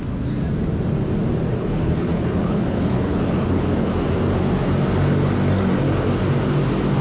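Steady low rumble of busy city road traffic, swelling slightly past the middle.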